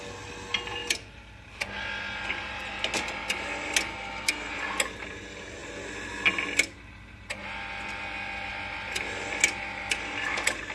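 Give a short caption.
Belshaw Mark II automatic donut machine running its mechanism: a steady mechanical whirring with many sharp clicks.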